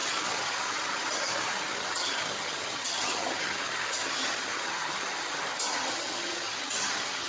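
A spatula scraping and stirring vegetables in a steel pan, one short, sharp scrape about once a second, over a steady hiss of frying.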